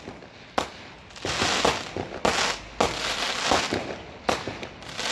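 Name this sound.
fireworks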